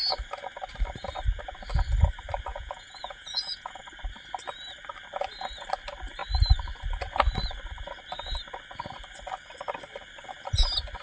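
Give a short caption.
A flock of domestic pigeons pecking scattered grain off a hard floor: a dense patter of small beak taps.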